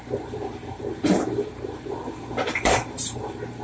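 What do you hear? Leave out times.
Dishwasher running directly below the camera with a steady low hum.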